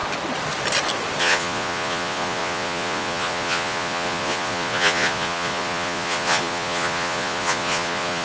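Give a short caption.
Steady rush of running water.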